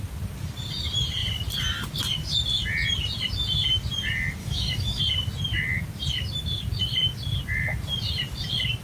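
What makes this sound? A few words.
bird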